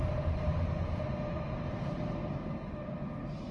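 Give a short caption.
Madrid Metro 3000-series electric train pulling away and accelerating into the tunnel. Its traction motors give a whine that rises in pitch in several stages over the rumble of the wheels on the rails.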